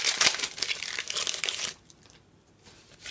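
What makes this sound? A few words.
booster pack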